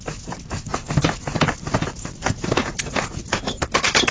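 Screw-type support stand being unwound by its T-handle and lowered from the rear lower control arm: a run of irregular clicks and knocks that comes faster near the end.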